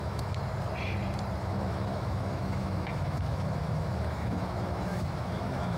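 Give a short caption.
Distant, unintelligible shouts and calls of soccer players across the field, on and off, with a few sharp knocks and a steady low rumble underneath.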